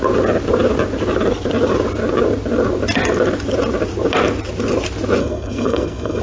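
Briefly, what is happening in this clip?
Hands handling a plastic draw ball and twisting it open to take out a paper slip, over a steady low rustling.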